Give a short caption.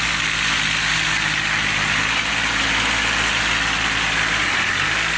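Small compact farm tractor's engine running steadily while it is driven, its loudness barely changing.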